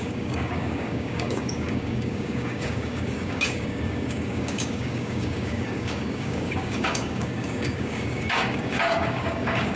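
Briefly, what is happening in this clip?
Mechanical clicking and clinking of hand tools and metal parts being worked on a washing machine.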